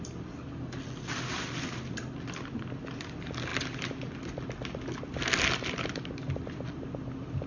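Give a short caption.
Clear plastic seafood-boil bag crinkling as hands rummage through it, in a few rustling bursts.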